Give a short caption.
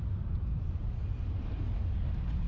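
Wind buffeting the microphone: a steady low rumble.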